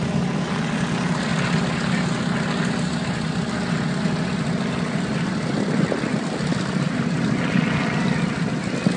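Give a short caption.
Propeller aircraft's piston engine running steadily, a low, even drone that holds through the whole stretch.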